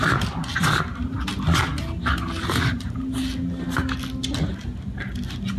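Two corgis play-wrestling: a string of short, breathy huffs and mouthing noises, the loudest a little under two seconds in, with a low held growl around the middle.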